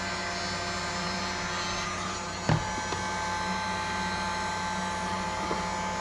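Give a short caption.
Handheld electric heat gun blowing steadily, a whirring rush of air with a steady motor whine, which its owner says sounds like it's about to give out.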